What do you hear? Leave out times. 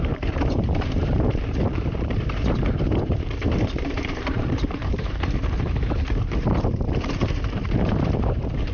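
Wind buffeting the camera microphone over a mountain bike rolling on rough ground, with a constant clatter of small knocks and rattles.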